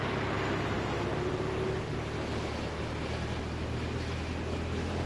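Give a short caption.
Motorcycle engine running at a steady pitch while riding.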